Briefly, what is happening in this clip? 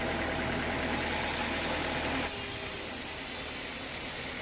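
Band sawmill running with its blade sawing through a teak beam: a steady, loud mechanical noise with a sawing hiss.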